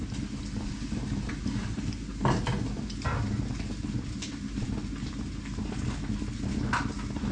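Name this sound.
dishes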